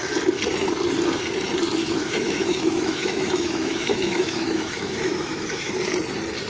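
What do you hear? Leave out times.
Milk squirting into a steel bucket as a buffalo is hand-milked: a steady rushing hiss of streams striking the milk and bucket.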